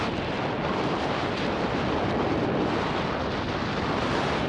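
Steady loud rush of wind on the microphone, mixed with tyre noise from a mountain bike rolling fast down a dry dirt trail.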